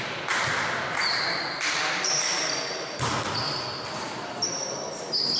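A volleyball thudding sharply against hands and the hardwood court, about half a dozen times, each impact echoing through a large sports hall. Sneakers squeak on the court floor in between.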